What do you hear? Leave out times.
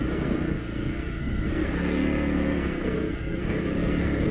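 Honda CRF250L Rally's single-cylinder four-stroke engine running while the bike is ridden along a dirt track, heard from on the bike, its revs rising and falling with the throttle.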